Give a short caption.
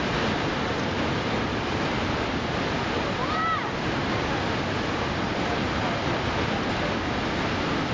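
Niagara Falls: a huge volume of water plunging over the crest into the mist below, making a loud, steady, unbroken rushing noise.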